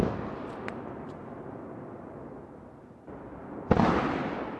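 Aerial firework shells bursting at close range: a sharp bang just after the start, a few crackling pops and a long rolling echo, then a dull thud and another loud boom near the end that rolls away.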